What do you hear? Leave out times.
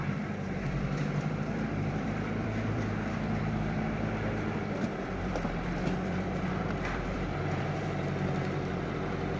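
Front-loader tractor's engine running steadily as it works its bale grab, lifting and carrying a bale of crushed plastic bottles.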